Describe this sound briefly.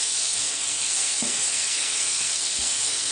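Thin strips of beef sizzling steadily in hot sunflower oil in a frying pan over high heat, being stirred with a spatula that knocks softly against the pan a few times.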